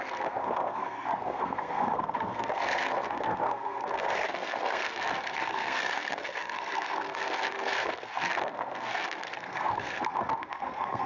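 Water rushing and splashing along the hull of an RS Aero sailing dinghy moving fast in a strong breeze. Many small crackling splashes and spray hits run through a steady rush.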